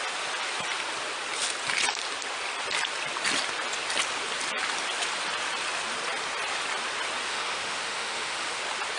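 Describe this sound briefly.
Shallow stream flowing over stones: a steady rush of water.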